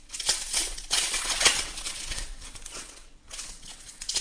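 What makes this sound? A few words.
foil wrapper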